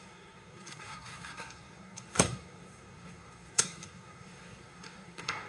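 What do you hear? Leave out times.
Inspection-camera parts being packed into a foam-lined aluminium carry case: a few separate knocks and clicks.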